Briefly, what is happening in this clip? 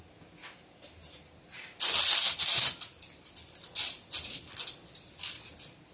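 Kitchen handling sounds as BBQ rub is shaken and sprinkled over lamb chops on a foil-lined baking tray.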